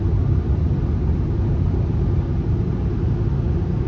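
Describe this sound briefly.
Cabin ride noise of a Gillig Low Floor transit bus under way: a steady low drone of engine, drivetrain and road rumble.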